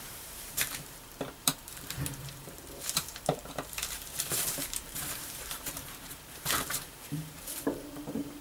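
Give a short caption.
Gloved hands handling a plastic-cased РМГ-1 tape head demagnetizer and its coiled cord on a crinkly plastic sheet: scattered crinkling and rustling with small clicks and knocks.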